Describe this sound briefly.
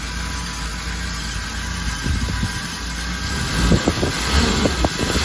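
Small Suzuki truck's engine idling.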